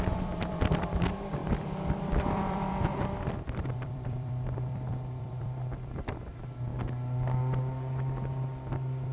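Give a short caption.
Mazda MX-5 Cup race car's four-cylinder engine heard from inside the cockpit.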